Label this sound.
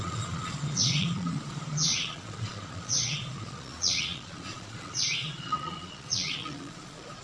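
bird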